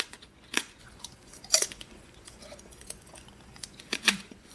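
Biting and chewing a candied strawberry (tanghulu): the hard glassy sugar shell cracks and crunches in sharp snaps. The loudest cracks come just under a second in, near two seconds in and about four seconds in.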